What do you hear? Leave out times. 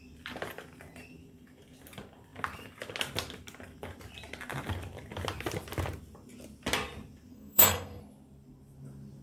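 Metal spoon scraping and clinking against a powder bag and a small plastic cup as chromium oxide powder is scooped and tapped in, in scattered short clicks with quiet gaps.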